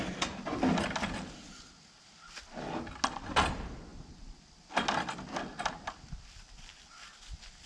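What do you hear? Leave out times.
Scattered wooden knocks and clatter as a wooden sliding barn door frame is propped against the barn and a metal ladder is set against it and climbed.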